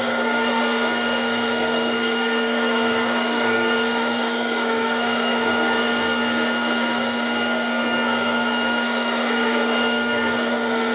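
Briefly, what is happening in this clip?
Belt grinder running with a steady motor hum and hiss as a G10 scabbard-mouth piece is ground to shape against the belt.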